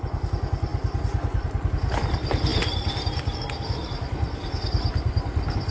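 Motorcycle engine running at low speed with an even, fast low putter, heard from the rider's seat. A few sharp knocks and rattles come about two seconds in, and a thin high steady tone joins from then on.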